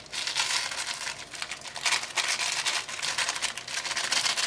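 Paper wrapper rustling and crinkling in the hands as ashwagandha powder is shaken out of it into a steel bowl.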